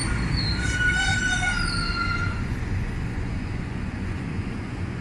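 Road traffic noise along a city street, with a high squeal lasting about two and a half seconds near the start.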